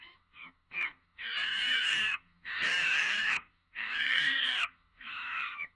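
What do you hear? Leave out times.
Monkey screaming: runs of short, high calls that build into long, loud screeches.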